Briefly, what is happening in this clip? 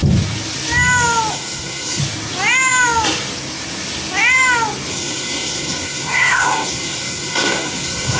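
A cat meowing over and over.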